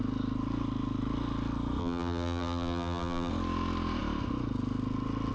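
Dirt bike engine running under way on a snowy road; its note drops for about two seconds midway, then picks back up.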